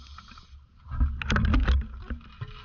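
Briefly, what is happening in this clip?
Muffled underwater noise heard through a diving camera's housing: a low rumble with scattered clicks and knocks over a faint steady whine.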